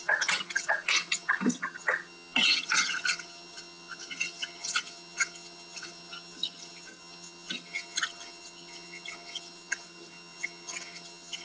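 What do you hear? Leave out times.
A plastic spoon stirring and scraping a glitter-, sequin- and bead-filled slime mixture in a glass dish.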